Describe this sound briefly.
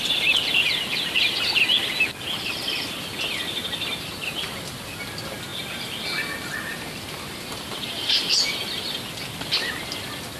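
Small birds chirping and twittering, many quick calls and trills overlapping, over a steady background hiss.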